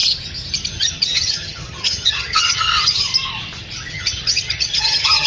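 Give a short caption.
A flock of caged lovebirds, masked and Fischer's lovebirds among them, chattering with a dense, continuous stream of shrill chirps and squeaks.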